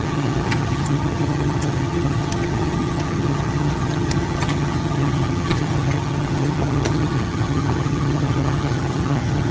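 A steady low mechanical hum, like a motor or appliance running, with a few faint ticks from paperback books being handled.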